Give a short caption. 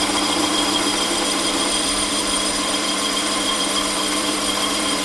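Holzmann ED 750 FDQ metal lathe running with a steady motor and gear hum while a carbide insert tool turns a stainless-steel tube dry, without cutting oil.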